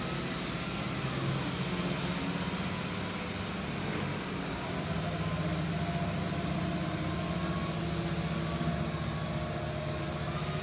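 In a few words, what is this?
truck engine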